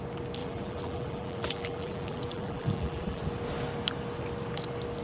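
Steady outdoor background noise with a faint constant hum, broken by a few brief sharp clicks.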